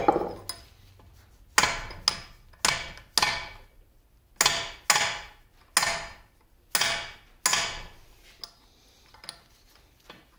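A hammer strikes a pin punch again and again, sharp metal blows that ring briefly. The blows come mostly in pairs about half a second apart, and the last two are lighter. This is a pin being driven out of the half-nut handle hub on a lathe apron.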